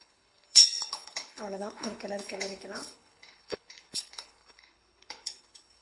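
Steel ladle striking and clinking against a stainless steel cooking pot as the sambar is stirred: one sharp clank about half a second in, then lighter clinks near the end.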